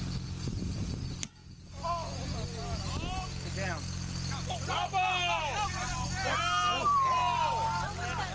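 Several people yelling and calling out across a playing field as a runner heads for base, with one long drawn-out shout near the end, over a steady low hum.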